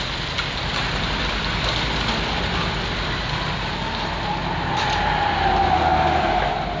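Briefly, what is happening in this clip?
Hoes and rakes scraping and dragging through wet concrete, with a few sharp knocks of the tools, over steady road traffic.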